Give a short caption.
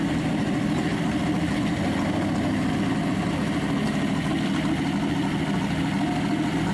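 A car engine idling steadily.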